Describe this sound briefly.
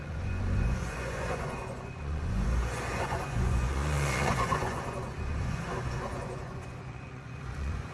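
Ford Bronco Sport's engine revving up and down in several surges under load as it is backed off a rock ledge.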